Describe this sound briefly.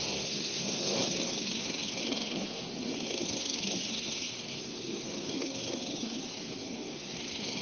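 Cicadas buzzing in the trees: a steady high-pitched drone.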